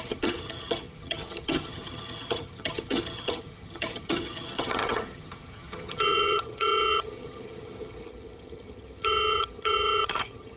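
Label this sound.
telephone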